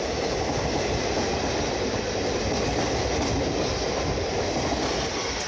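Coaches of an Indian Railways express train passing a platform at speed: a loud, steady rush and rumble of wheels on the rails. The noise starts to fall away right at the end as the last coach clears.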